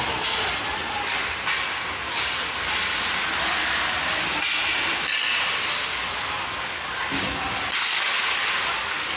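Ice hockey play in a rink: a steady scraping hiss of skates on the ice, broken by four sharp knocks of hockey sticks and puck, the loudest a little past the middle.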